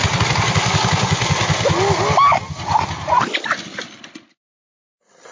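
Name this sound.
minibike engine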